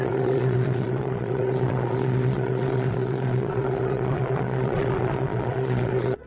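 Motorboat engine running steadily at speed, a constant drone, with the rush of the churning wake water. The sound cuts out briefly near the end, then comes back.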